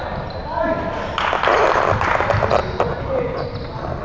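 Basketball game sounds on a hardwood gym floor: the ball bouncing and players' voices carrying in a large hall. A louder, noisy stretch with quick clicks starts about one and a half seconds in and lasts about a second.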